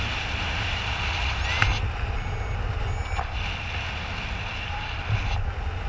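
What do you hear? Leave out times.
Airflow buffeting the action camera's microphone during a paraglider flight: a steady low wind rumble with a rushing hiss. A few brief high chirps and beeps are heard.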